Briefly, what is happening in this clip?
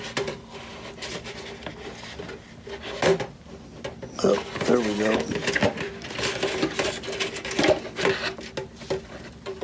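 Handling noises of a metal tailpipe being slid into a foam model jet's tail and fished through its plastic tailpipe ring: scattered clicks, taps and rubbing of plastic and foam, a few sharper clicks, over a faint steady hum.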